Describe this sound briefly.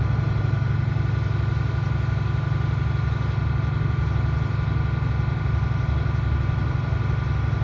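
Steady low drone and rumble of a DAF SB4000 city bus's diesel engine with road noise, heard from inside the passenger cabin. It carries a few steady hum tones above the rumble and holds an even level throughout, with no revving or gear changes.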